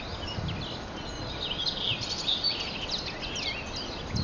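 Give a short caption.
Several songbirds singing at once: a faint, busy mix of short high chirps and trills that overlap without a break.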